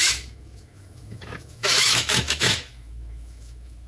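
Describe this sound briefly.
Makita 9237C polisher's electric motor test-run after reassembly.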